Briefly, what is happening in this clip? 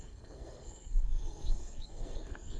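Outdoor ambience of insects shrilling steadily with short bird chirps.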